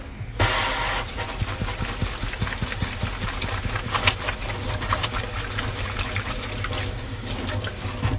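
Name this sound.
water tap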